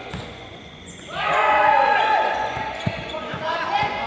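A basketball game on a hard court: the ball bounces a few times, and a loud burst of rising-and-falling squeaks and calls from the players comes between about one and a half and two and a half seconds in.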